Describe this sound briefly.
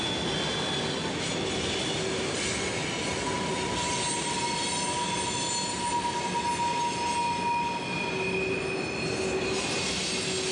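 Freight train rolling past, a steady rumble of wheels on rail with high-pitched wheel squeals that come and go at several pitches.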